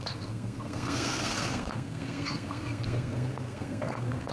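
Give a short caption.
A cat lapping white liquid from a plastic tub: faint, irregular small wet clicks of its tongue and mouth.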